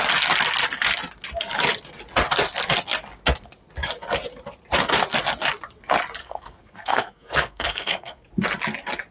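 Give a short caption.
Plastic zip-lock freezer bags filled with raw chicken and marinade crinkling and rustling as they are pressed flat and pushed around by hand, in irregular bursts of small crackles and clicks.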